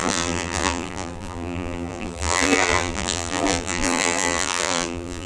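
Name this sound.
snack wrapper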